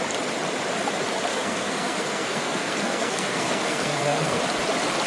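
Shallow rocky stream rushing steadily, water pouring over and around the stones.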